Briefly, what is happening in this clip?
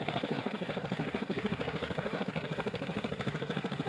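Small single-cylinder Ryu petrol engine idling steadily while its carburettor is being adjusted.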